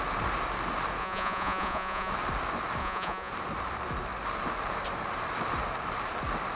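Heavy rain drumming on a car's roof and windscreen, heard from inside the cabin, over the rumble of tyres on the wet road. The windscreen wipers tick faintly about every two seconds.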